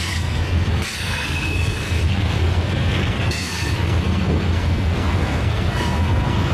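EMD two-stroke diesel locomotives running with a loaded coal train of hopper cars, a steady loud low engine drone, with brief high wheel squeals from the cars several times.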